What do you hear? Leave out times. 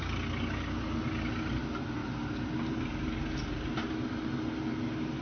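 JCB 3DX backhoe loader's diesel engine running steadily as the backhoe bucket digs into a heap of soil and gravel.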